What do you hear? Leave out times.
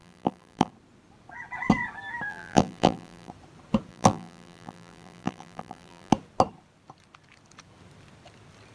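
Hammer blows on a steel drift set in a Swaraj 744 FE tractor's front wheel hub, working the wheel bearing's race.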